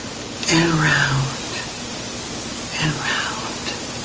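A woman's voice speaking softly in two short phrases, one about a second in and a briefer one about three seconds in, with near silence between.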